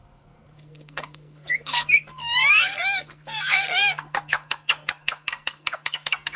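Indian ringneck parakeets chattering, starting about one and a half seconds in. Loud warbling squawks rise and fall in pitch, then give way to a fast run of short clicking calls.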